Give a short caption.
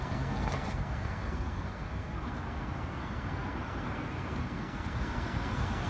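Street traffic: a steady low rumble, with one vehicle passing close.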